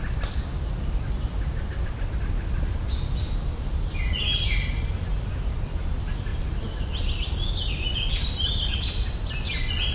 palmyra Cove July 5 2021 2
Recorded with a phone in Palmyra Cove Nature Preserve, Palmyra, NJ, USA, in July 2021. Edited with Adobe Audition.
ambiance, nature, jersey, forest, birds, USA, field-recording, new